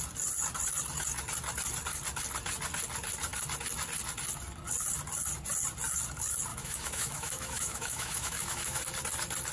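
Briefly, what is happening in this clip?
Wire whisk beating eggs and granulated sugar in a stainless steel bowl in fast, steady strokes, rub-mixing until the sugar dissolves.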